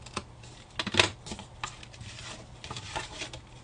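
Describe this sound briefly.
Scissors snipping through the edge of a brown cardboard sheet in a few separate cuts, with dry rustling of the board between them.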